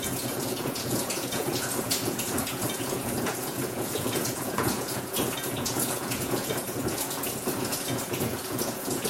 Largentière, France - Mining rain
In an underground silver mine, a tunel ambiance with mining rain.